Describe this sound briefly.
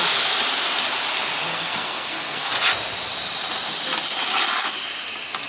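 Electric drill with a paddle mixer stirring wall putty in a plastic bucket, running with a high whine in a few short bursts.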